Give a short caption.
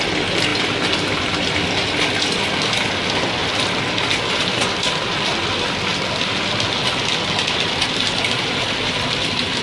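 Model freight train running on a model railway: a steady hiss of the locomotive's motor and rolling wheels, with scattered small clicks as the wagons pass over rail joints and pointwork.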